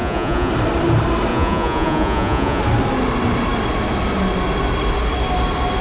Bahnhofsvorstadt, Bremen, Deutschland - bremen, main station place, tram station
At the tram station place before the bremen main station, The sound of several trams coming in, stopping and leaving the station again.
soundmap d - social ambiences and topographic field recordings
Bremen, Germany, 13 June 2012